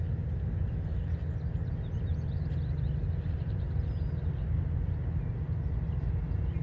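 Dairy cows grazing a grass, alfalfa and clover pasture, tearing and chewing the forage, over a steady low rumble, with one faint high chirp midway.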